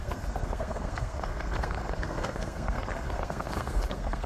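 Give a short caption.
Vehicle driving slowly over a rough sandy dirt track, heard from inside the cabin: a steady low rumble with frequent small rattles and knocks from the bumps.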